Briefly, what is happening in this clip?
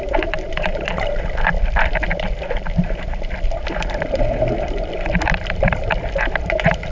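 Underwater sound heard through a camera's waterproof housing on a coral reef: steady water noise with frequent sharp clicks and crackles.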